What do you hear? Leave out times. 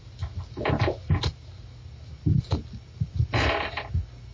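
Kittens scampering on a padded floor: scattered soft thumps and scuffles.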